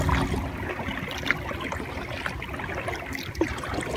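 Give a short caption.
Gentle water sounds around a kayak on calm water: soft trickling and dripping with scattered light ticks, over a low rumble of wind on the microphone.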